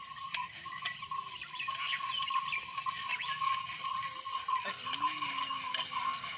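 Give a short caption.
Steady, high-pitched chirring of field insects, finely pulsing.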